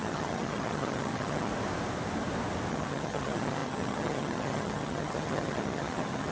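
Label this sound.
steam locomotive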